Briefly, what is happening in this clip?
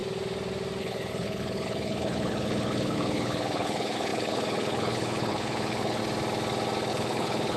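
Electric multi-cylinder air compressor running steadily, its 230 V single-phase motor and pump making a loud, even mechanical drone. It is working normally on power from a 240 V dryer outlet.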